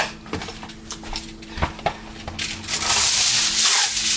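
A few light knocks and clicks, then, about two and a half seconds in, a loud rustling hiss of aluminum foil being pulled off the roll.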